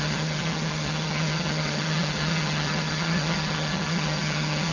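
Tormach 1100MX CNC mill's spindle turning a 1/4-inch chamfer mill at 10,000 RPM while it chamfers the edges of a metal part: a steady low hum under a constant hiss.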